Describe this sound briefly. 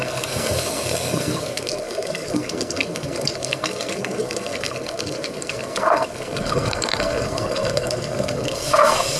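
Underwater sound through a dive camera's housing.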